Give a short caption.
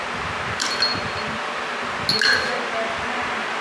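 Small metal planetary gear parts from a Black & Decker BDCHD18 hammer drill's gearbox dropped one at a time into a glass tumbler of paint thinner, each landing with a short, bright clink against the glass.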